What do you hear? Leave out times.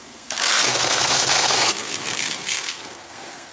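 Dried chickpeas pouring from a bag into an empty plastic bucket.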